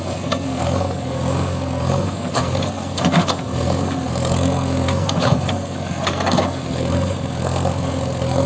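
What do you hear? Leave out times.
JCB 3DX backhoe loader's diesel engine running steadily under load while the backhoe works.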